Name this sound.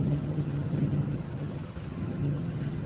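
thunderstorm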